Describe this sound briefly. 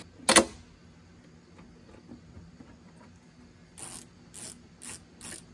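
Cordless drill whirring briefly as it backs a screw out of a pickup's door trim panel.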